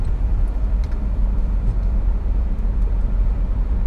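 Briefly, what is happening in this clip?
Steady low rumble of engine and tyre noise heard inside a moving car's cabin at road speed.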